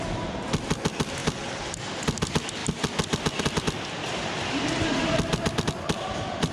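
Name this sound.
airsoft gun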